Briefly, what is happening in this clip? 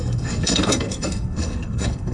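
Metal clicks and clinks as a sharpened rotary mower blade and its bolts are fitted back onto the blade holder by hand.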